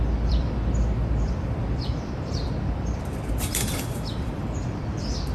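Short, high chirps of small birds every half second to a second over a steady low background rumble. A sharp crack comes about three and a half seconds in, and a dove's wings flap as it lands near the end.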